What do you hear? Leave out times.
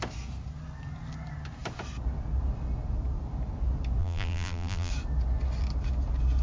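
Hands twisting stripped copper wire ends together, faint rustling with a few small clicks.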